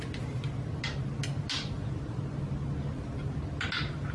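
Scattered light metallic clicks and taps of a hand wrench working the bolts of a freshly fitted timing cover on a V8 engine block, irregular and about nine in all, the sharpest about two seconds in and near the end.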